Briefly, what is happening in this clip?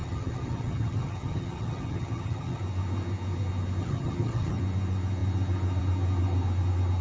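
Luxor WM 1042 front-loading washing machine tumbling its drum with water inside, a steady low motor hum that swells slightly.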